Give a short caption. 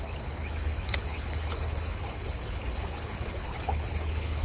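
Small creek running over a stony riffle, a steady rush of water with a low rumble underneath.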